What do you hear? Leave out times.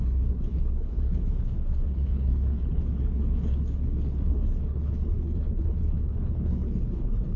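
Car driving at steady speed, heard from inside the cabin: a continuous low rumble of engine and tyres on the road.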